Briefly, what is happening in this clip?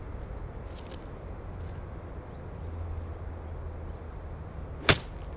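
A golf club striking a ball out of rough grass.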